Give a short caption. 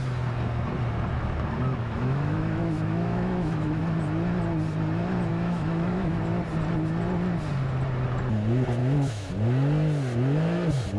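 Can-Am Maverick X3 side-by-side's three-cylinder engine, heard from inside the cab, running at a fairly steady pitch under throttle.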